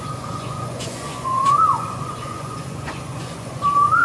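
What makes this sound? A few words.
bird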